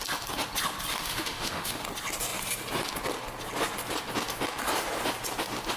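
Close-miked chewing of ice chunks: an irregular run of sharp cracks and crunches, several a second.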